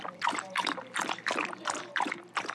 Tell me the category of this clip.
Soundscapes > Indoors